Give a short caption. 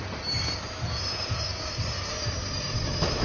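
Commuter train heard from inside a crowded carriage: a steady rumble with rattles and knocks.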